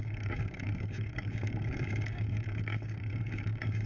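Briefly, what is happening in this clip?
Road bike's tyres rolling over a dirt and gravel road on a steep climb, picked up by a camera mounted on the bike: a steady rumble with frequent small clicks and rattles.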